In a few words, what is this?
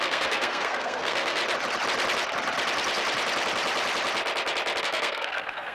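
machine gun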